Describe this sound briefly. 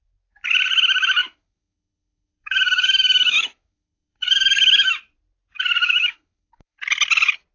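Lure recording of Asian palm civet (musang pandan) calls.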